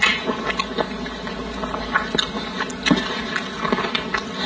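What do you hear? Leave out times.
Close-miked chewing of a soft chunk of glazed meat: wet mouth clicks and smacks at an irregular pace.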